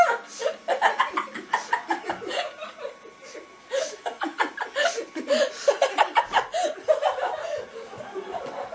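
Teenage boys laughing in several bouts of quick, pulsing laughter.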